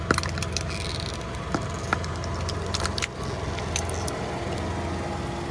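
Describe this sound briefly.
A car engine idling steadily.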